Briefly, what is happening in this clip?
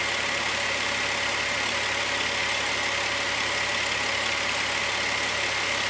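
2008 Caterpillar C13 inline-six diesel engine running steadily on a test stand, with a steady high whine over the engine note.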